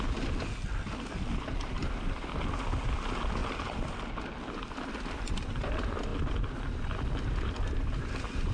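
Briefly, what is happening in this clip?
Mountain bike rolling fast down a smooth dirt singletrack, with wind rushing over the microphone, tyre noise, and a few sharp clicks from the bike and trail.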